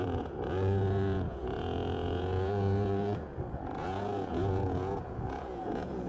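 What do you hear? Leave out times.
Small two-stroke KTM 50 dirt bike engine revving up and down over and over as the throttle is opened and closed.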